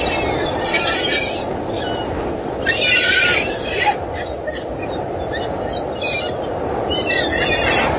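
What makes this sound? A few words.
gull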